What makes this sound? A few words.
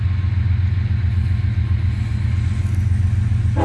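train horn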